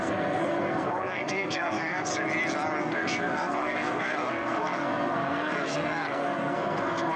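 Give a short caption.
Outboard engines of several SST 60 tunnel racing boats running at racing speed, a steady multi-engine drone whose pitch rises and falls as the boats pass.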